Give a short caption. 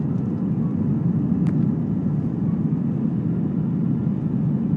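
Steady cabin roar of an Airbus A320 climbing after takeoff, engine and airflow noise heard from inside the cabin at a seat over the wing.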